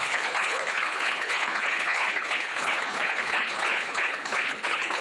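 Audience applauding: a roomful of seated people clapping their hands together, dense and steady.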